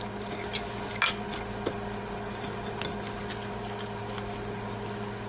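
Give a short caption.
Forks and spoons clicking and scraping on ceramic plates during a meal, scattered small clinks over a steady low hum.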